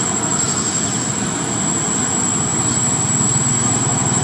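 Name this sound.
ambience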